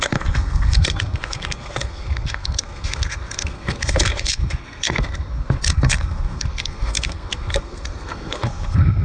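Footsteps over loose river cobbles: stones clicking and clacking underfoot in quick, irregular sharp knocks, over a low wind rumble on the microphone.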